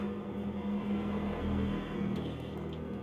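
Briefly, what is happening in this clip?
Fu yung hai egg omelette deep-frying in hot oil in a steel wok, with a steady sizzle and bubble.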